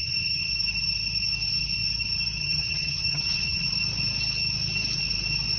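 A steady high-pitched whine held on one pitch, over a low rumble.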